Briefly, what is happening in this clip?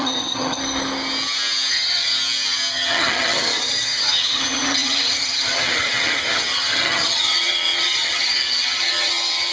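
Pneumatic cut-off wheel cutting through the sheet-metal roof of a Chevy van: a steady hiss with a whine whose pitch wavers as the disc bites into the metal.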